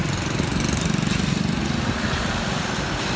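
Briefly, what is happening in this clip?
Small truck's engine running steadily amid road traffic.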